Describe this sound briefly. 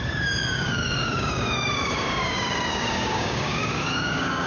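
Emergency vehicle sirens on the road.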